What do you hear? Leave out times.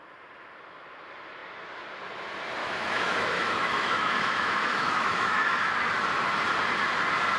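Shinkansen bullet train passing at high speed.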